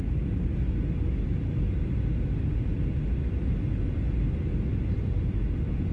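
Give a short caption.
Cabin noise inside a Boeing 737 airliner descending to land: the jet engines and airflow make a steady low rumble, with a steady hum running through it.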